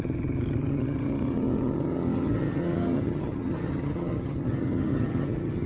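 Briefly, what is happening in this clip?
Motorcycle engine under way.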